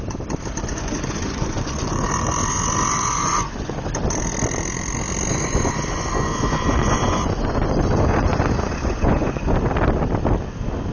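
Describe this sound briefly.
Wind buffeting the microphone on a moving motorcycle, over the bike's running and the surrounding road traffic. A steady high whine comes and goes several times.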